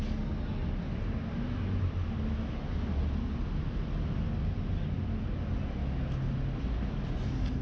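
Street traffic: vehicle engines running, a steady low hum.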